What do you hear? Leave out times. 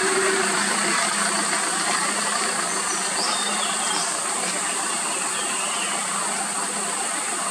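Steady, high-pitched chorus of insects.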